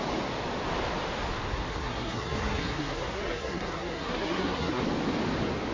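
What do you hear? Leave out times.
Ocean surf breaking and washing up a sand beach.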